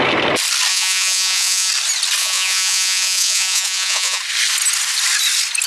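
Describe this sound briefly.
Automatic car wash heard from inside the car.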